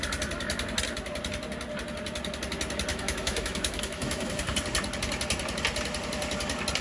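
Portable concrete mixer's engine running steadily with a rapid, even beat.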